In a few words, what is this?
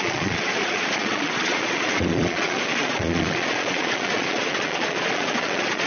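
stream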